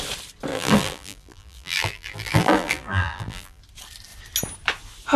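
Several sharp knocks and crinkling plastic sheeting as a heavy, plastic-wrapped box is handled and shifted on the floor. Near the end comes a man's falling groan.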